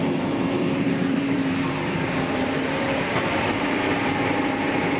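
John Deere 4830 self-propelled sprayer running steadily under way: a constant engine hum with a steady low tone.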